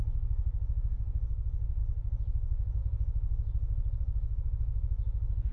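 Motor scooter engine idling, a steady, rapid low pulsing.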